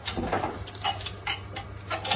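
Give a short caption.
A 20-ton hydraulic shop press being pumped, giving irregular clicks and knocks as its ram pushes down on a seized piston in a Rootes 1600 engine block. A steady low hum runs underneath.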